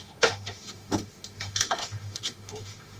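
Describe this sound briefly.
Screws being turned into a wooden cot frame with a hand screwdriver: a long run of small irregular clicks and ticks of the tip working in the screw heads.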